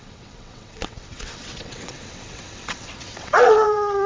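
Ariégeois scent hound giving one long, steady bay near the end, a single held note, as it works a hare's trail. Before it, a couple of faint ticks.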